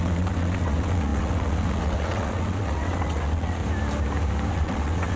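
Vintage Volkswagen bus driving slowly on a dirt road: a steady low engine rumble with a constant drone, mixed with wind on the microphone.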